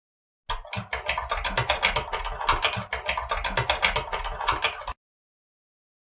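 Typing on a computer keyboard: a fast run of key clicks that starts about half a second in and stops abruptly about four and a half seconds later.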